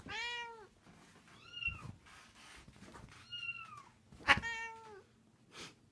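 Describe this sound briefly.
Cats meowing.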